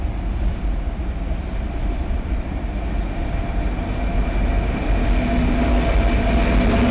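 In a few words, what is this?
freight train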